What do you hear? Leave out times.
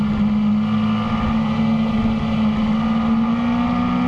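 BMW S1000RR inline-four engine running hard on track, heard onboard over wind noise.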